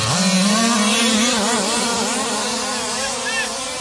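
Several 1/5-scale gas RC cars' two-stroke engines revving up together, the pitch climbing sharply about a third of a second in, then wavering up and down with the throttle as they race.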